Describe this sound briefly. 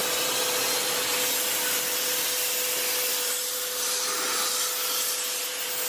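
Kuraki AKB-13 CNC horizontal boring mill running: a steady whirring hiss with a constant hum-like tone underneath.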